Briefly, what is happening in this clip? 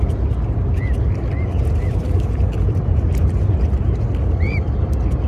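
A steady low rumble with a few short, high chirps from a bird.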